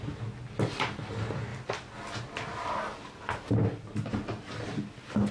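A hardcover picture book being opened and handled, with several sharp knocks from the cover and pages and some paper rustling.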